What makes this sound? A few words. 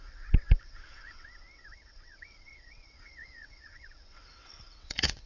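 rifle scope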